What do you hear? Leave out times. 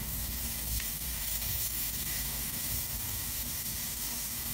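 Oil-rubbed whole chicken sizzling faintly on a hot grill grate: a steady high hiss.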